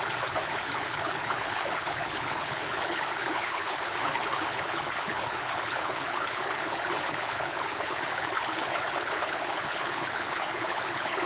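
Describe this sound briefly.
Small, shallow stream flowing over stones, a steady, even rush of water.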